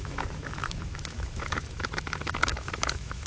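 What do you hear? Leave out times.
Flour pouring onto a wide stainless steel tray: a soft pattering with many scattered small ticks and crackles, over a steady low rumble.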